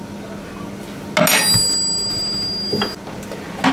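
A metal kitchen utensil clinks once sharply against a dish or bowl about one and a half seconds in and rings with a high tone for over a second. A softer tap follows near the end.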